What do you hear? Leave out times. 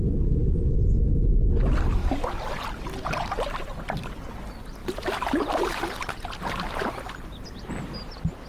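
Muffled underwater sound of moving water, deep and dull with no high end.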